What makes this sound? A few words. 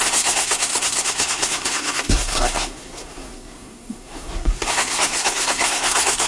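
rubbing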